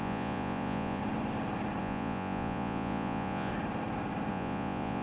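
Two ÖBB electric locomotives at the head of a passenger train, giving a steady hum with a few held tones.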